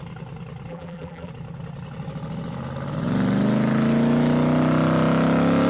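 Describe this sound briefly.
Radial-tire drag car's engine running at the line.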